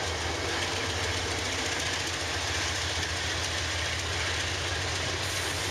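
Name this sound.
train horn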